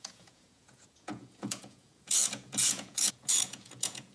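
Ratchet clicking in short back-and-forth strokes, about three a second from about halfway in, as a T20 Torx bit backs out the screws of a GM wiper motor's circuit-board cover; a few faint ticks before that.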